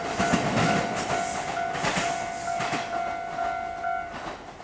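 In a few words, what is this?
train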